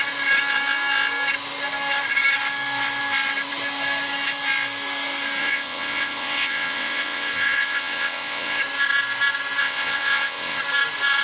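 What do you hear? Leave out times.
A CNC router's spindle runs while its eighth-inch ball-nose bit carves into pine.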